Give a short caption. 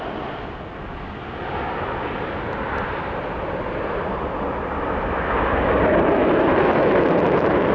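Avro Vulcan XH558 flying past.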